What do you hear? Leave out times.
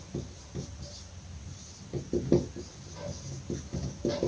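Marker pen writing on a whiteboard.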